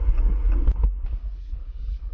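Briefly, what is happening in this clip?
Mountain bike rolling slowly over a rough dirt trail, heard through a handlebar-mounted camera: a steady low rumble and wind buffeting, with scattered clicks and knocks from the bike rattling over the ground.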